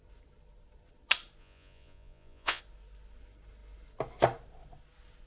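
Plastic wireless-earbud charging case being handled, giving four sharp snaps as its lid is clicked shut and open: one about a second in, another a second or so later, and a quick pair near the end.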